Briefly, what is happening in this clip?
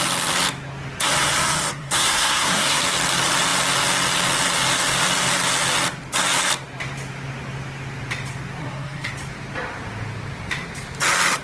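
Factory workshop machinery noise: a loud steady hiss over a low hum, broken several times by abrupt, brief silences.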